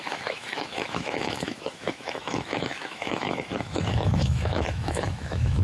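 Hailstones pelting down, a dense, irregular patter of sharp clicks and knocks. A low rumble builds from about three and a half seconds in and grows loudest near the end.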